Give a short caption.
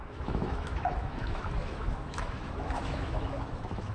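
Kayak paddle strokes in calm canal water: the blades dipping and pulling, with small splashes and water dripping and trickling off the paddle, over a low steady rumble.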